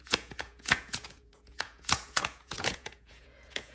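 A deck of tarot cards being shuffled by hand, the cards giving about a dozen sharp, uneven clicks and slaps.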